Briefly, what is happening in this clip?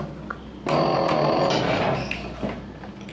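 Anysew AS341 cylinder-arm industrial sewing machine stitching leather in three short runs, its motor whining and the needle mechanism clattering, with pauses between.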